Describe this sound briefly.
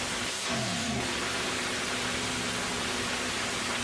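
Top fuel dragster's supercharged nitromethane-burning V8 running loudly under a heavy rushing hiss.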